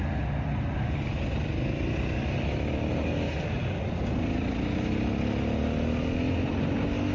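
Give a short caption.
Motorcycle engine under hard acceleration.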